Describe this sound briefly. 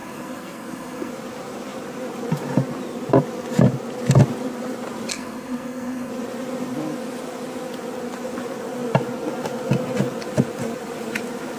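Honeybee colony humming steadily in an open hive.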